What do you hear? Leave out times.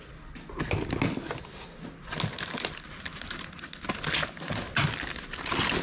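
Clear plastic bags and packaging crinkling and rustling as they are handled, in irregular bursts.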